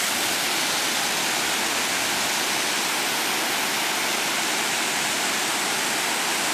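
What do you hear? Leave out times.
Dokuzak waterfall, several cascades pouring over mossy rocks into a pool: a steady, even rush of falling water.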